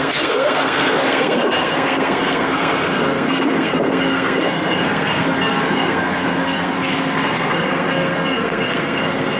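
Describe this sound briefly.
Amtrak California Zephyr passenger train rolling in and braking.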